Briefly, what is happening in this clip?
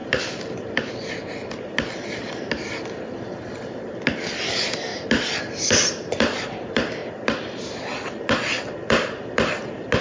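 Drawing by hand on paper at a table.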